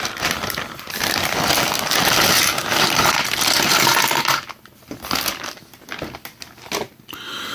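A clear plastic zip-lock bag crinkling as it is handled and tipped out, with a loud burst about four seconds in as a load of small hard-plastic toy accessories spills onto the pile. After that come scattered light clicks of the plastic pieces being picked through.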